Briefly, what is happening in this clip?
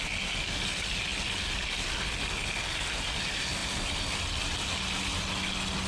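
A steady rushing hiss with faint high bird chirps over it.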